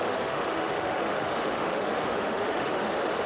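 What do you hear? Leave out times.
Twin-shaft shredder running steadily, its counter-rotating toothed cutter discs tearing up waste plastic film: an even mechanical noise with a faint steady hum.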